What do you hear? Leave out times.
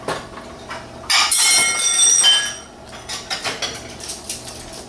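Clatter and clinks of dishes and cutlery being handled on a table.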